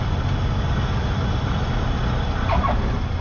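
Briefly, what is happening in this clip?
Cessna 172's piston engine and propeller running steadily at low power, heard from inside the cockpit as a loud, even drone.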